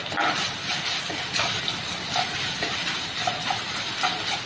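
A perforated steel skimmer stirring and scraping through garlic, chillies, curry leaves and ground spices frying in sesame oil in a kadai. A faint steady sizzle runs under scattered metal clicks and scrapes, with one louder knock about half a second in.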